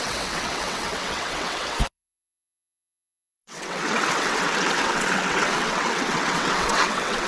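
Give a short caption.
Shallow mountain stream running over rocks: a steady rush of flowing water.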